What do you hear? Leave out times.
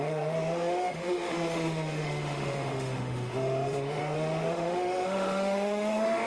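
Supercharged 2ZZ 1.8-litre four-cylinder engine of a 2007 Lotus Exige S, with a Lotus sports stage 3 muffler, heard from inside the cabin at full racing pace. The revs repeatedly climb under acceleration and fall away when braking for corners.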